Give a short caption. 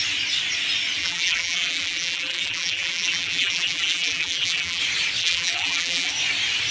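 Dense, unbroken chorus of hundreds of small birds chirping and chattering together in one tree, the noise of a communal evening roost.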